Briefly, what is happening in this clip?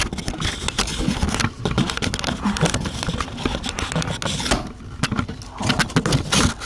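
Handling noise as the camera is picked up and moved: scraping and rubbing with many quick knocks and clatters throughout.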